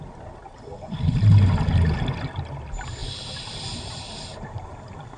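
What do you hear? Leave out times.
Scuba diver breathing through a regulator underwater, four breaths in all.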